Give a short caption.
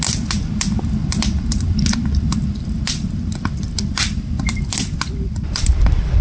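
Wood campfire crackling.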